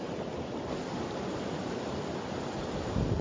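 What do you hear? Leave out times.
Steady rushing noise of running stream water.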